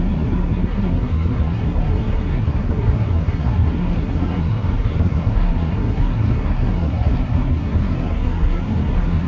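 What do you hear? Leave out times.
Combine harvester heard from inside its cab while cutting oilseed rape: a steady, unbroken drone of engine and threshing machinery, heaviest in the low end, with a faint steady whine above it.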